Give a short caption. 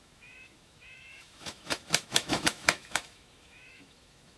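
Chickens in a wire run.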